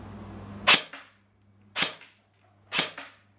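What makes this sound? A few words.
airsoft gun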